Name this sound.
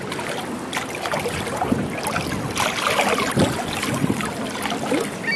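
wind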